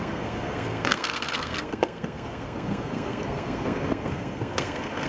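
Aggressive inline skates rolling on concrete. About a second in comes a short scraping grind with clicks, as the skate frames slide along a concrete ledge. Sharp clacks follow about two seconds in and again near the end.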